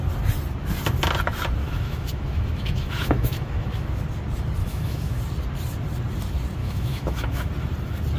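Light handling noises: a new water pump turned over in gloved hands, with soft rustling and a few small clicks, one of them about a second in, another near the end, over a steady low rumble.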